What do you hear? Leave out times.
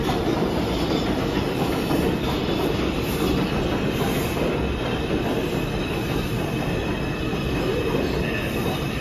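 New York City subway train on the IRT Lexington Avenue line running through the station, a loud steady rumble of wheels on rail.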